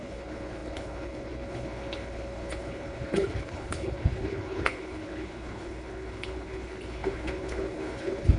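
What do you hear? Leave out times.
Close, wet chewing and mouth clicks of someone eating red dates (jujubes), over a steady electrical hum.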